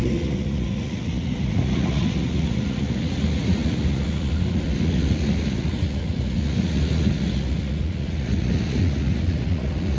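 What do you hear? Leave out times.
Freight wagons of a long train rolling past close by, a steady rumble of steel wheels on the rails.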